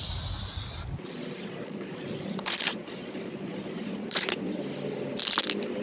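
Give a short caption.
Aerosol can of Plastidip rubber coating spraying in long hissing passes broken by short pauses.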